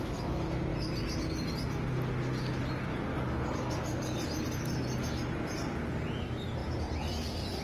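Small birds chirping in short bursts, a cluster about a second in and more near the end, over a steady low hum.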